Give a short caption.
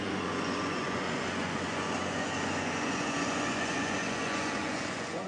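A Ford Super Duty pickup's engine is at full throttle under load as it drags a truck-pulling sled; the sound cuts off abruptly.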